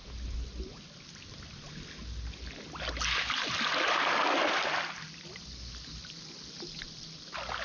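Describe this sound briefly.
Water splashing and trickling.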